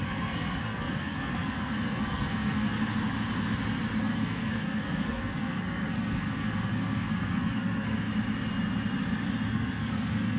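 Boeing 777 freighter's GE90 turbofans running at taxi idle: a steady rumbling hum with a faint high whine.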